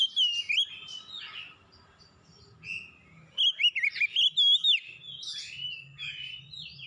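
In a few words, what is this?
magpie-robin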